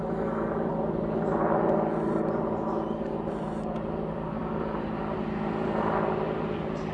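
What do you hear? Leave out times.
Twin-turbine Bell 412 helicopter flying overhead: the steady drone of its engines and rotors, with constant low tones under a rushing noise that swells and eases a few times.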